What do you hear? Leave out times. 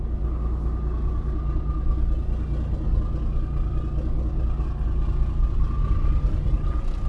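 Fishing boat's engine running steadily: a low rumble with a steady hum over it.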